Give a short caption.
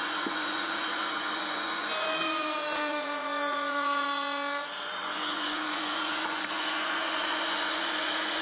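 Woodworking power tool motor running steadily.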